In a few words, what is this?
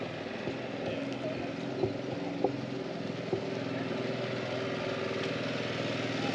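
reversing vehicle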